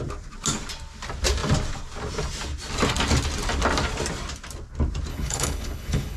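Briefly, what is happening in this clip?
Gloved hands handling a bundle of electrical wires inside a metal panel enclosure: irregular rustling, clicks and knocks.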